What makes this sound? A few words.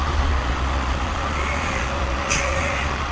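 ambient noise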